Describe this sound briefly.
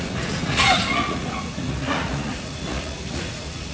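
Small narrow-gauge steam locomotive rolling slowly over curved track.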